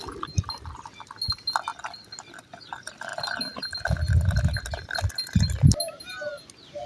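Tea poured from a metal pot through a mesh strainer, a thin stream splashing into a ceramic mug, with an animal bleating briefly at the start and again near the end. A few low rumbles come and go, loudest about four and a half seconds in.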